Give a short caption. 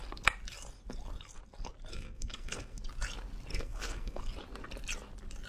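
Close-miked chewing and biting of da la pian, Chinese spicy wheat-gluten sheets: a dense, irregular run of small clicks and crunches that goes on throughout.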